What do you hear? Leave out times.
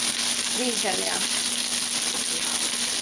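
Sliced onions sizzling in a large stainless-steel pan over high heat, a steady hiss.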